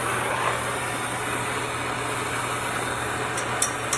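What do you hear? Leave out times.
Plumber's handheld gas torch burning with a steady hiss while it heats a copper pipe and its copper brace for soldering.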